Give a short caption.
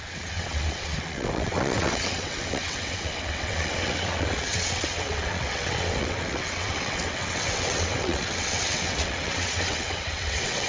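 Freight train wagons rolling past close by: a steady rumble of steel wheels on the rails with a regular clickety-clack.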